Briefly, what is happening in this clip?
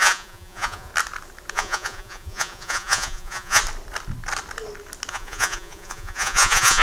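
A cheap Dollar Tree plastic Rubik's cube being turned by hand: quick irregular clicks and clacks of its layers twisting.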